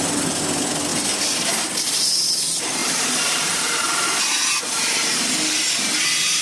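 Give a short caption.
Grizzly G0513X2 bandsaw resawing a wet black walnut log.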